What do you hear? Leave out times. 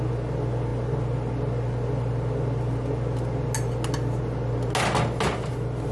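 A kitchen appliance running with a steady low electrical hum, with a few scattered clinks and knocks of kitchenware on top, a couple of louder ones late on.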